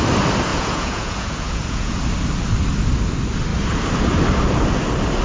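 Ocean surf breaking in the shore break and foaming up the sand, a steady rushing wash that swells gently, with a low rumble of wind on the microphone.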